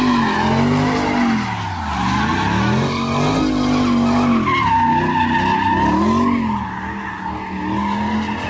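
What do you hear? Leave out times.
Muscle sedans doing donuts: engines revving hard and dropping back over and over while the rear tyres screech in a continuous skid.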